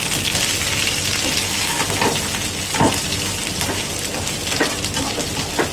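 Oil sizzling in a wok as a slotted spatula stirs fried chicken pieces with crisp spinach and chilli flakes, with a few short knocks and scrapes of the spatula against the pan.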